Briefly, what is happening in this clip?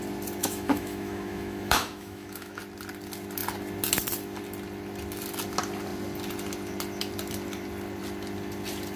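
Hands and a plastic fish bag moving in a shallow plastic tub of water: small splashes and plastic handling noises with a few sharp clicks and knocks.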